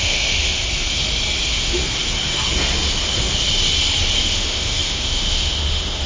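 A steady, high hiss with no clear rhythm.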